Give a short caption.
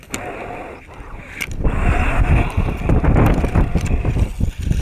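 Electric motor and gears of a 1/10-scale RC crawler truck whining as its tyres dig and spin through loose sand, with grit ticking and spattering.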